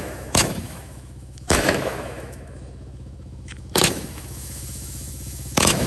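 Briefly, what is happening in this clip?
A 12-shot Epic Sunset firework cake firing its shots.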